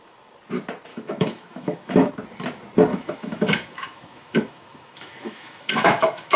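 Cast aluminium transmission case half being rocked and worked loose by hand from a bead of Honda Bond sealant: a run of irregular metal knocks and clunks, with a short lull about four and a half seconds in.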